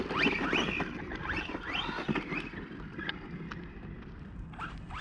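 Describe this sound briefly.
Electric radio-controlled monster truck driving on dirt, its motor whining up in pitch again and again in bursts of acceleration, over wind noise on the microphone.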